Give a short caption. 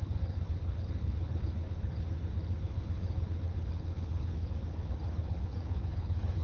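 Diesel engines of Amtrak ALC42 Charger locomotives, Cummins QSK95 V16 units, running with a steady low hum as the train creeps forward at low power.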